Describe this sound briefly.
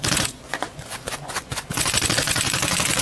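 A felting needle stabbing over and over through wool roving into a burlap-covered felting mat, a rapid ticking.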